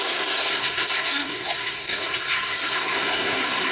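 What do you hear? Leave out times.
American Standard Cadet toilet flushing on an automatic flushometer.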